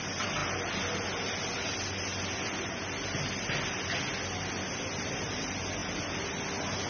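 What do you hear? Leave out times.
Steady, loud hiss of an aluminium die-casting machine cell running.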